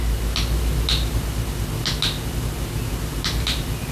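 Six short, sharp clicks in three close pairs, spread over a few seconds, over a faint steady low hum.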